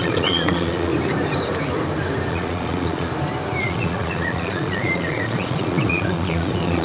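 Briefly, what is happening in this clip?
Outdoor ambience: small birds chirping on and off over a low, steady rumble.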